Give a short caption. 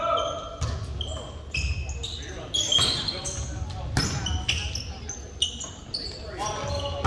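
Volleyball rally in a large gym: several sharp hits on the ball that echo through the hall, short high squeaks like sneakers on the hardwood, and the voices of players and spectators throughout.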